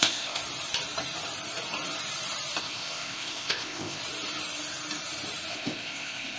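Chicken pieces sizzling in hot oil in an aluminium pressure-cooker pot as they are sautéed, stirred with a steel ladle that knocks and scrapes against the pot now and then.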